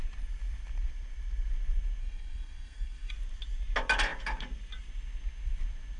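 Metal rigging clinking, a quick run of sharp clinks about four seconds in, under a steady low rumble.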